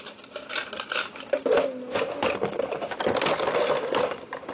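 Hard plastic clicking, knocking and rattling as small items are handled and put into a plastic toy safe, with a run of quick clicks that gets busier after about a second and a half.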